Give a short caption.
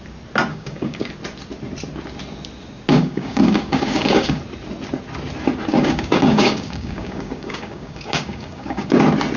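Cardboard shipping box being cut open: a small blade slitting the packing tape and the cardboard being handled, giving irregular scrapes, rustles and taps with sharp clicks.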